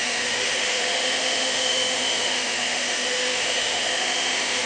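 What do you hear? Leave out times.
Electric hand mixer running steadily at one speed, its beaters whirring through thick cake batter.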